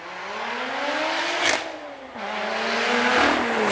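Lotus Evora GT410's supercharged V6 accelerating hard, its engine note climbing. About one and a half seconds in there is a sharp crack as the pitch drops, then the note climbs again and falls away near the end.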